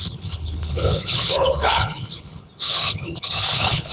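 Dry pure-cement rounds crumbling and crushing under the fingers, soft powder pouring back into the pile in short, gritty bursts with brief pauses between them.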